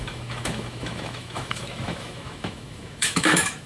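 Handling noise from a handheld camera being carried: scattered light clicks and taps over a faint steady hum, with a brief louder rustle about three seconds in.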